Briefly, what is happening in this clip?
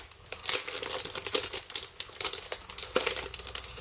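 A clear plastic bag crinkling as a boxed set of colour pencils is handled and pulled out of it.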